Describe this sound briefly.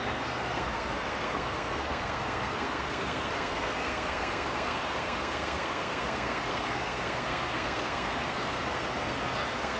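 Shallow river water rushing steadily over a stony riffle.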